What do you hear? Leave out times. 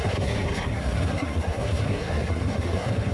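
Kirovets K-700A tractor's V8 diesel engine running steadily as the tractor drives past, a continuous low rumble.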